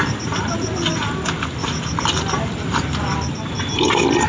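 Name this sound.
bird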